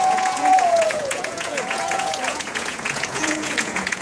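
Audience clapping, with voices calling out over the applause; one long held call falls away about a second in.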